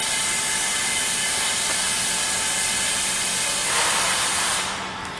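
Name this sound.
hiss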